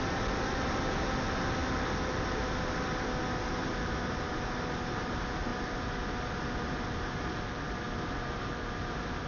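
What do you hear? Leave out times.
Electric motor and propeller of a 900mm Popwing flying wing whining steadily in flight, heard from on board, with rushing wind noise.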